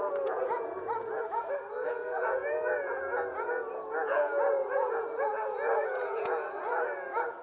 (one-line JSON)
{"title": "Lučany nad Nisou, Czech Republic - huskies", "date": "2013-03-11 09:27:00", "description": "my dog communicated with huskies.cz", "latitude": "50.77", "longitude": "15.20", "altitude": "718", "timezone": "Europe/Prague"}